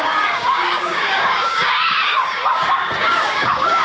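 A crowd of children shouting and cheering together, many high voices overlapping in a steady, loud din.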